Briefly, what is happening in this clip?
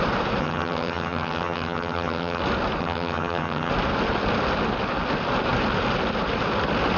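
Heavy thunderstorm rain drumming steadily on the roof and windshield of a parked vehicle, heard from inside the cabin.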